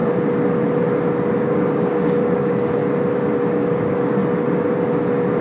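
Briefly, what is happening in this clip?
Jet airliner in cruise flight heard inside the cabin: a constant rush of engine and airflow noise with a steady hum running through it, unchanging throughout.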